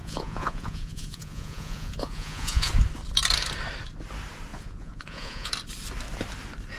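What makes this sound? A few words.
spray can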